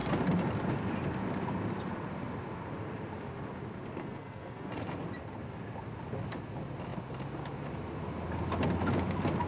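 Game-drive vehicle running: a steady engine drone with road noise and a few short knocks, louder near the start and again near the end.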